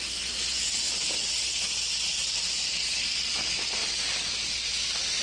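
Steaks sizzling steadily as they sauté in hot butter and oil in a frying pan, the fat hot enough that its foam has just subsided.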